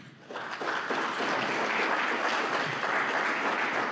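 Audience applauding, the clapping swelling in about half a second in and then holding steady.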